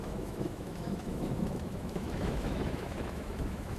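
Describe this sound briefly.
Heavy rain pouring steadily.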